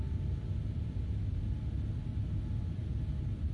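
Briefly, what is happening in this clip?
Airliner cabin noise in flight, heard from a window seat.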